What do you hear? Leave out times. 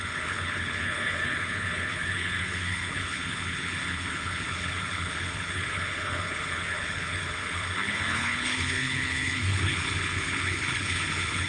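Ski-Doo snowmobile engine running under way on a trail.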